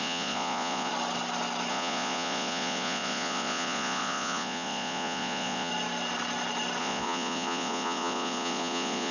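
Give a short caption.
Band saw running steadily while its blade cuts curves through a wooden board, the cutting noise swelling and easing as the wood is fed.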